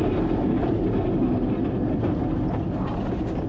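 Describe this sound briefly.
Steady loud rush of wind on the rider's microphone and rumble of a Gerstlauer Euro-Fighter coaster train running down its 97-degree beyond-vertical drop and on into banked turns.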